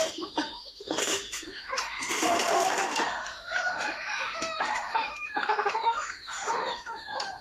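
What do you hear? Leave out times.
Chickens clucking and calling.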